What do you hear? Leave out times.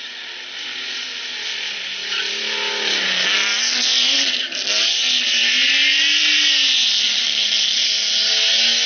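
Competition cars at full throttle on a tarmac hill climb, the engine note climbing with revs and dropping at each gear change.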